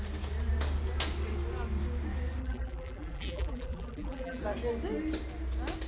kottbusser damm, arab pide - 16 stück
19.03.2009 14:00, 16 pieces od arab pide bread
19 March 2009, 14:00